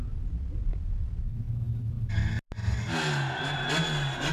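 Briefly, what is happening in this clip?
Subaru WRX engine heard from inside the cabin.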